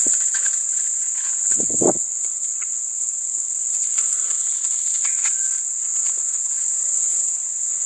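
Insects droning, one steady high-pitched note that does not change. About one and a half seconds in there is a single dull thump, with a few faint rustling ticks of leaves being handled.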